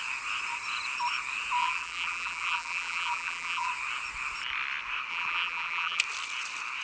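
Night chorus of frogs: many calls run together into a steady pulsing at about three a second, thin and high with no low end. A single sharp click sounds near the end.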